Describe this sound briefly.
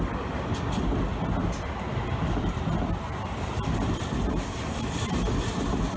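Seibu Railway 20000 series electric train running past along the platform, steady wheel-on-rail noise with occasional sharp clacks.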